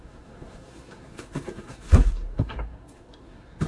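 A cardboard shipping box being handled and set on a workbench: a loud thump about two seconds in with lighter knocks and rustles around it, and another sharp thump near the end.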